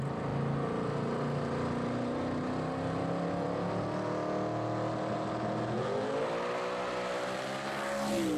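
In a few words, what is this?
drag car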